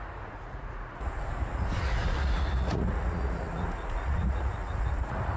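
A car hood being lifted open, with a scrape about one and a half seconds in and one sharp click about a second later, over a steady low rumble.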